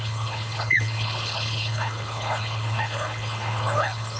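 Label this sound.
bird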